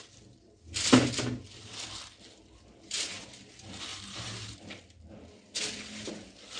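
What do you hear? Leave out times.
Marinated chicken pieces being laid one by one onto a foil-lined baking tray.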